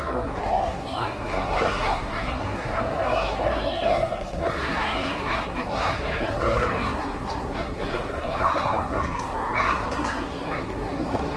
Court-St.-Étienne, Belgique - Wisterzée school
Children playing in the Wisterzée school.